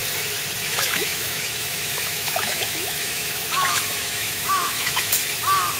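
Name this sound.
bird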